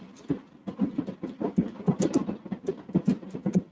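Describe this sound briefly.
Irregular quick taps and clicks in uneven flurries.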